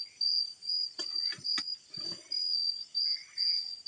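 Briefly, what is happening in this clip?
Night-time insect chorus: a high pulsing chirp and a still higher steady trill, with scattered sharp clicks and knocks throughout.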